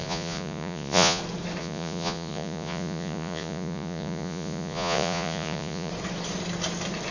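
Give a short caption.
Excavator's diesel engine running steadily while its demolition grapple breaks up the building's concrete and metal, with several sudden cracks and crunches.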